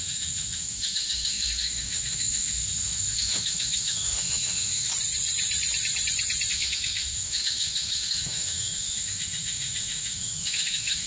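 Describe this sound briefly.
Insects chirping in the undergrowth: a steady high-pitched drone.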